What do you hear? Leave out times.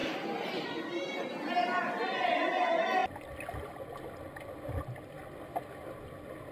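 Spectators shouting and cheering at a swimming race, over the splashing of freestyle swimmers in an echoing indoor pool.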